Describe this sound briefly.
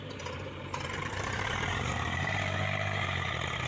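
Diesel engines of a JCB 3DX backhoe loader and a tractor running steadily.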